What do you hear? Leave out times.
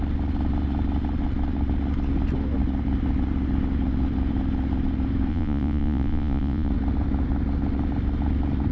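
1986 Honda Shadow 700 (VT700C) V-twin engine running under way at cruising speed.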